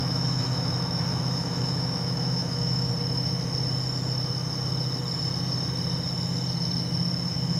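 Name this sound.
crickets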